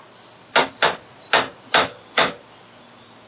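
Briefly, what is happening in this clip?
A hammer lightly tapping a milling machine's adjustable angle plate to nudge it to the angle read on a clinometer: a few soft clicks first.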